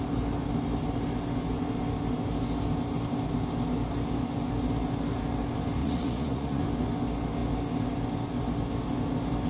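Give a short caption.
A steady low mechanical hum with a constant low rumble, with a few faint brief hisses now and then.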